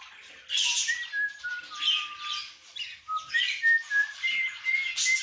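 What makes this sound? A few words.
whistling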